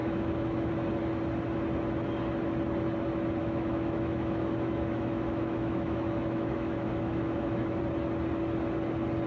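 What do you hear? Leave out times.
Steady machine hum: fan-like noise with a constant low tone and a fainter higher one.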